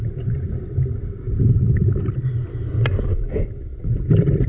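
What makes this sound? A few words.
underwater breathing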